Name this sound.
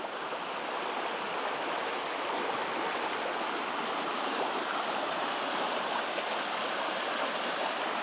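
stream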